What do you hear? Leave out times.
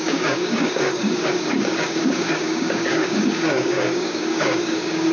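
Vitamix high-speed blender crushing frozen pineapple chunks while the tamper pushes them into the blades.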